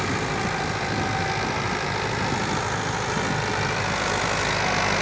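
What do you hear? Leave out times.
Mahindra 575 XP Plus tractor's four-cylinder diesel engine running steadily under load as it pulls a cultivator through the soil.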